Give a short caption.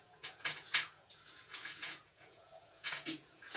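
Eating sounds: fingers squishing and mixing rice on plastic plates and mouths chewing, heard as irregular soft clicks and crackles.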